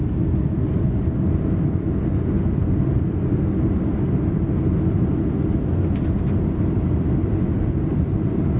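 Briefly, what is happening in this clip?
Boeing 777-300ER rumbling loudly from inside the cabin on the landing rollout, its GE90 engine and runway noise.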